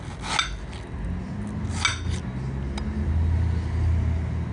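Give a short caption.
Metal spoon scooping and scraping the soft flesh of a halved watermelon.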